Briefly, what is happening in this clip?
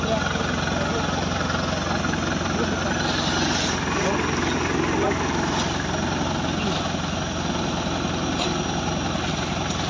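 Off-road pickup truck's engine idling steadily, with faint voices in the background and two short sharp clicks late on.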